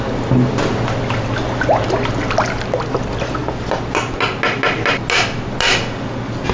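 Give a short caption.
Kitchen work clatter: scattered knocks.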